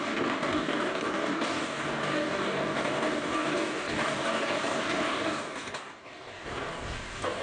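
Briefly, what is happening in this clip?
QT4-35 manual concrete block machine running.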